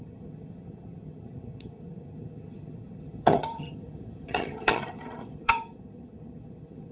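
Dishware knocking against a glass baking dish: four sharp clinks with a brief ring, the middle two close together, over a steady low hum.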